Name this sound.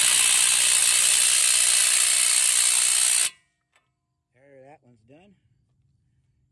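power wrench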